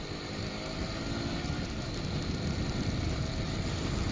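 Honda CBR150R's single-cylinder engine, on its stock exhaust, running as the bike rides along and picks up speed. From about halfway through, wind buffeting the camera microphone grows louder and covers the engine.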